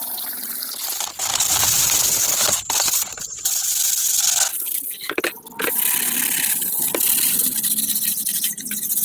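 Sandpaper rubbed by hand over PVC pipe, a dry scratching in repeated strokes with short pauses between them, and a couple of sharp clicks.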